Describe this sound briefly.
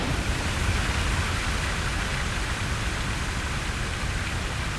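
Steady rushing noise of falling water, with no clear tone.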